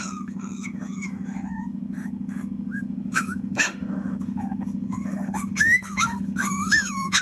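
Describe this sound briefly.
Six-week-old Cavalier King Charles Spaniel puppy crying to be let out of its pen.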